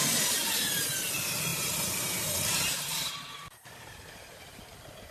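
Table saw cutting through a glued-up block of wood pushed on a sled, with a loud, dense sawing noise. The cut ends about three seconds in, and the saw then runs on more quietly.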